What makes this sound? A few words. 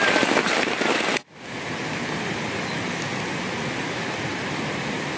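wood carving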